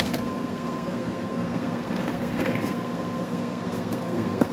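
A glass plate slid across the floor, with a few light clicks and knocks, over a steady low hum.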